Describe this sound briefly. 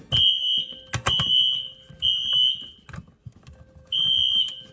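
Siemens ZNS fire alarm horn strobes sounding the temporal-three evacuation pattern: three short high beeps, a pause, and again, repeating steadily.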